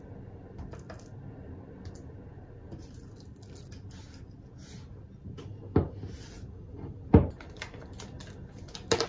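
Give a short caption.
Kitchen utensils clattering on glass.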